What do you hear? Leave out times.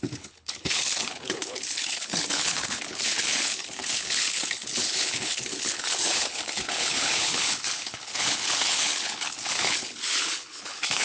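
A cardboard mystery box being cut open and its packaging handled.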